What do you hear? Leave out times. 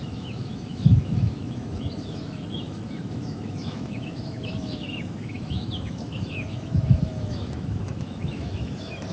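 Small birds chirping and twittering over a steady outdoor noise.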